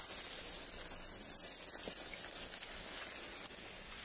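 Chicken shashlik in a wire grill basket sizzling over hot charcoal in a steel mangal: a steady hiss with faint scattered crackles.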